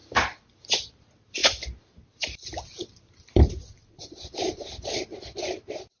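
Wet slaps and rubbing as a raw fish loin is pressed and handled on a cutting board, the heaviest slap about three seconds in. Then comes a stretch of wet, rasping scraping as a knife slides between the skin and the flesh, cut off abruptly near the end.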